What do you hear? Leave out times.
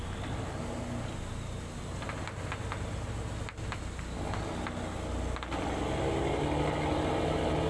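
Ship's engine running with a steady low hum, with scattered sharp clicks.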